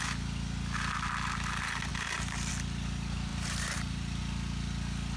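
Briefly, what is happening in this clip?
Green coconut husk being levered and torn apart on a fixed iron blade.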